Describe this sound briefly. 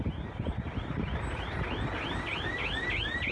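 Heavy diesel dump trucks running at a construction fill site.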